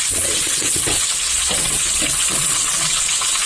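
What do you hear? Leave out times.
Slit green olives frying in hot oil in a kadai, a steady sizzle, with a few light, irregular knocks.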